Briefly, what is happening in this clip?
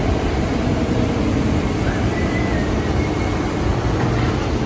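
Steady running noise of machinery with a low rumble, and a few faint short high chirps over it.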